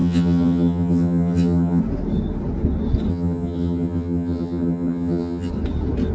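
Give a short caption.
Low, steady rumble of a car driving slowly, heard from inside the cabin, with a few faint clicks.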